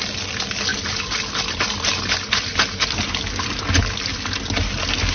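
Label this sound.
water tap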